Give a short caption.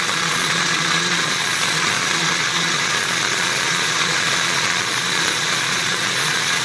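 Electric countertop blender running steadily at full speed, its motor giving a constant hum as it purées whole chilies, garlic and cooking oil into a chili paste.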